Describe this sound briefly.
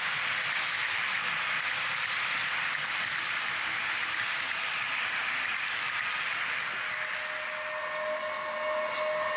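HO-scale model train running on the layout track, a steady rolling noise of wheels on rail.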